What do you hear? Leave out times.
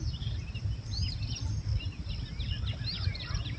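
Songbirds chirping and singing faintly in many quick, arching notes, over a low, steady rush of the flood-swollen river.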